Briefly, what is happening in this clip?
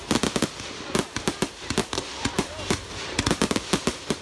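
Aerial fireworks bursting in a dense, continuous barrage of bangs and crackles.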